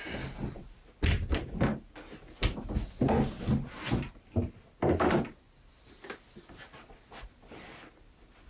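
Cardboard shoebox and sneakers being handled: a brief rustle, then a run of sharp knocks and thumps, the loudest about three and five seconds in.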